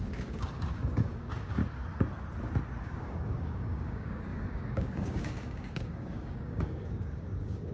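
Basketball bouncing on a court: several irregular thumps over steady background noise, the loudest about six and a half seconds in.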